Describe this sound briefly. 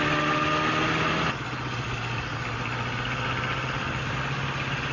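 Honda CB750 inline-four engine running under way, heard from on the bike, its pitch rising and falling with the throttle.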